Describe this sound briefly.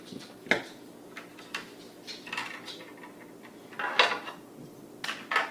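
Scissors snipping and working on stiff wire.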